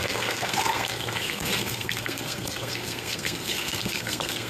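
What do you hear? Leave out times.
Blended tomato and chile sauce pouring through a wire-mesh strainer into a pot of broth, trickling and splashing, with a few sharp clicks.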